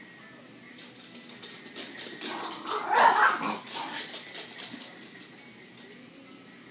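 Two dogs, one a Jack Russell terrier, playing rough on a hardwood floor: claws skittering and scrabbling, with a loud burst of play barking a little after the middle.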